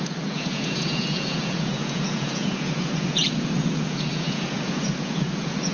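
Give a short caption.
Small songbirds chirping and calling on and off over a steady outdoor background hiss.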